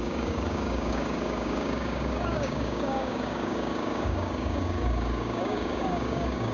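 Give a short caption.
A steady mechanical drone like a running engine, with an uneven low rumble, under the chatter of a crowd.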